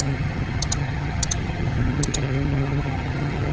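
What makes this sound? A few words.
computer clicks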